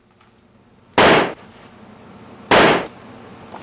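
Two gunshots, the first about a second in and the second about a second and a half later, each a sharp loud bang that dies away within a third of a second.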